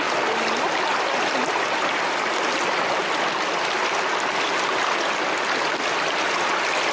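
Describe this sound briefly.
Shallow river running fast over stones and gravel: a steady rush of water.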